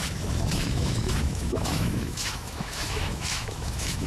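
Footsteps crunching on a dirt track at a walking pace, over a low rumble of wind and handling noise on the microphone, with a short pitched sound a little under two seconds in.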